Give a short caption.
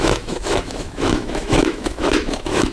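Close-miked crunching of crushed ice chewed in big mouthfuls, a dense, irregular crackle with a few louder cracks.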